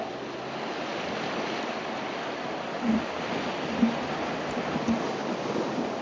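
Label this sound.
river water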